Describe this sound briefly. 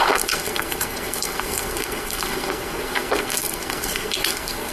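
Close-miked biting and chewing of a milk chocolate bar, with irregular sharp snaps and crackles as pieces are broken and bitten off.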